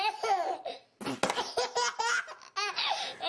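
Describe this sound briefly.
A baby laughing in long bouts of high, wavering laughter, breaking off briefly between them.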